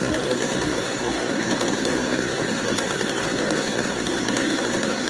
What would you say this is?
Sound effects > Other mechanisms, engines, machines
Partner 351 chainsaw idling and revving. Excuse the very noisy chain #0:57 running slowly all the way to redline. Recorded with my phone.